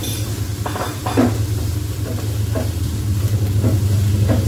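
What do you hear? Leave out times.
Chicken pieces sizzling in oil with onion and garlic in a frying pan, stirred with a wooden spatula that scrapes and taps the pan now and then. A steady low hum runs underneath.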